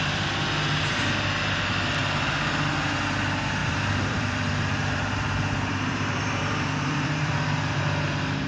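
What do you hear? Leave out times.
2001 Case CX210 long-reach excavator's diesel engine running steadily.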